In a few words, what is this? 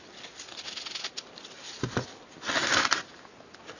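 scraper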